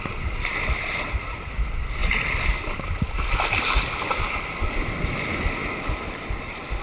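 Sea water splashing and sloshing around a plastic sit-on-top kayak paddled out through breaking surf, with several louder splashes of paddle strokes and waves against the hull, about a second, two and three and a half seconds in.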